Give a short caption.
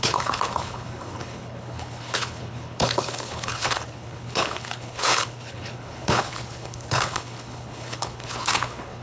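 A block of dry ice being broken apart into chunks.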